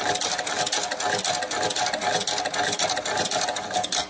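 CMCI M91 sole-stitching machine running at speed, its needle stitching the upper to a rubber shoe sole with a fast, even rattle of stitches, then stopping near the end.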